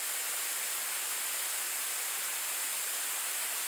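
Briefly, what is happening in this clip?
Staged-combustion liquid rocket engine firing steadily in a hot-fire test: a loud, constant rushing noise without pitch or pulses, heavy in the highs with no low rumble, as in a long steady-state burn.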